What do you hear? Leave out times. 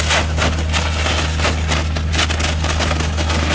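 Aquajet Aquacutter 710V hydrodemolition robot's high-pressure water jet blasting concrete off a quay wall: a dense, continuous crackling rattle of water and breaking concrete over a steady low machine drone.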